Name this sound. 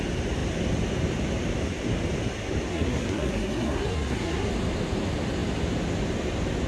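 wind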